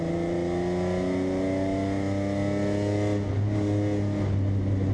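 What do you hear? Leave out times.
BMW 325i's inline-six engine under hard track driving, heard from inside the cabin: the engine note climbs and falls in pitch as the car accelerates, brakes and shifts gears.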